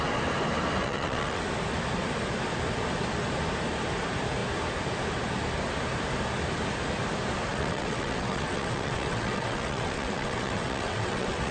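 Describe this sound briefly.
Steady rushing air noise in a Boeing 737 MAX flight deck.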